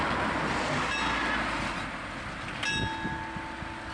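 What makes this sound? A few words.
level crossing bell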